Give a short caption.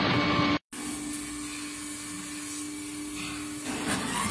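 Roll forming machine running as it forms colour-coated steel sheet into a tile-profile roofing panel: a steady motor hum.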